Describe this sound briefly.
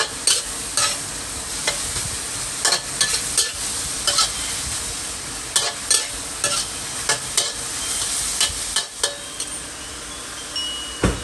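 Stir-frying in a wok.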